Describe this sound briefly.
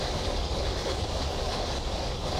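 Sundarban Express intercity passenger train running at speed, heard from on board.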